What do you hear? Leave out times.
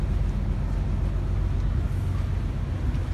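Vaporetto water bus engine running with a steady low drone, mixed with the wash of water along the hull and wind buffeting the microphone on the open deck.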